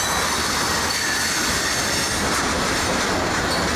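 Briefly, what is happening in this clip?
Freight cars of a mixed manifest train rolling past close by: a steady loud rumble and clatter of steel wheels on rail, with thin high-pitched wheel squeals that come and go.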